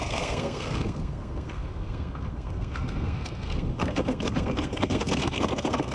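Wind buffeting the microphone over open water around a kayak, a steady low rumble. From about three and a half seconds in come a run of small clicks and knocks.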